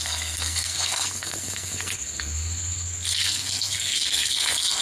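Water poured from a steel pot into a hot wok of frying chicken and bamboo shoots, sizzling and bubbling as it hits the hot pan. The hiss grows louder about three seconds in, with a few light knocks.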